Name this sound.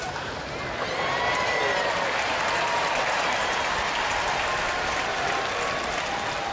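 baseball bat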